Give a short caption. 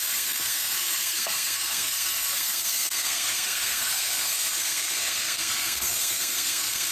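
Shredded cabbage and chopped chicken sizzling in a hot wok as they are stir-fried with a wooden spoon, with occasional scrapes and taps of the spoon on the pan; the freshly added cabbage is cooking down.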